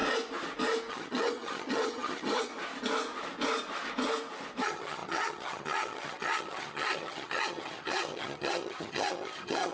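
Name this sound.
handsaw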